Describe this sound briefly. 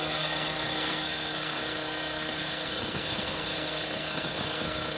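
Firefighters' rotary power saw cutting through the steel body of a garbage truck.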